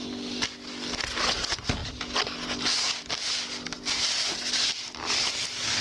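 Corrugated cardboard book wrapper being handled and pulled open by hand: irregular scraping, rustling and crinkling with small clicks and taps.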